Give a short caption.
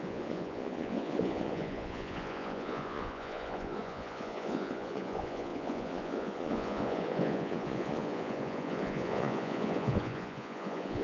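Steady rushing of river water over a riffle.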